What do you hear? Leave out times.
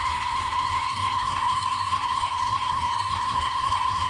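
Honda CB500 inline-four engine cranking over on its electric starter without firing.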